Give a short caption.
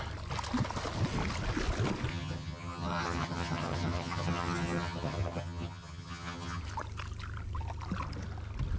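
Boat engine idling steadily, with water splashing and sloshing in irregular rushes and a few knocks on the hull.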